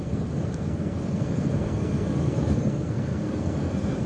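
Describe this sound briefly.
MAZ-103 city bus on the move, heard from inside the passenger cabin: a steady engine drone under road noise.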